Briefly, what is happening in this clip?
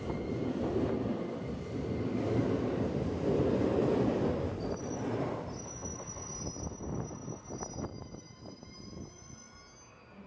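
Electric commuter trains running past at close range: a heavy rumble of wheels on rail from a long multiple unit.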